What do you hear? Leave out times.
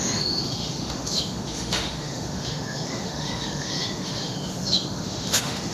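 Small birds chirping now and then in short high calls over a steady background hiss, with a couple of sharp clicks.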